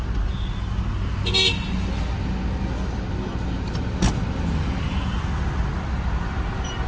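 Diesel car driving on the road: steady low engine and tyre rumble, with a short horn toot a little under one and a half seconds in and a single sharp knock a little after the middle.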